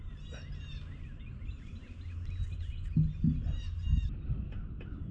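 Wind rumbling on the microphone, with a flock of birds calling repeatedly in the background during the first half and two short knocks a little past the middle.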